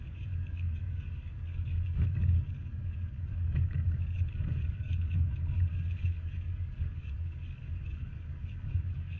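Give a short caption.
A Jeep driving on a trail: a steady low engine and drivetrain rumble, with a faint whine that wavers up and down in pitch.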